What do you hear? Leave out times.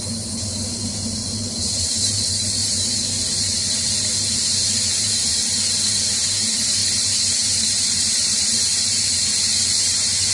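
Broccoli florets sizzling in olive oil in a heavy pan on high heat.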